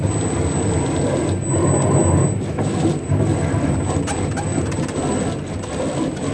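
Stepper motors of a CNC router driving a marker-pen head across the sheet as it draws, a buzzing whir whose pitch shifts as the head changes direction and speed.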